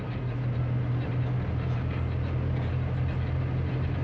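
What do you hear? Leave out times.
Steady engine drone and road rumble inside a moving bus. The low engine note swells and eases a few times, with small rattles mixed in.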